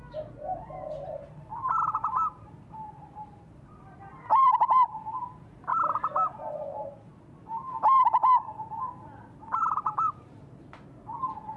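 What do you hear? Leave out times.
Zebra doves (perkutut) cooing.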